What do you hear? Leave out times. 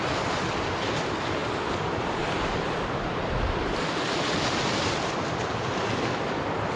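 Steady rush of falling creek water.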